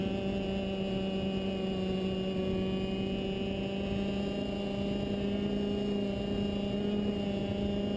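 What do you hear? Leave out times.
Two-stroke racing kart engine at full throttle.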